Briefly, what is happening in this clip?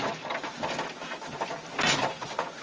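Scattered knocks and clicks of a wooden floor loom's beam and bars being handled as a finished weaving is freed from it.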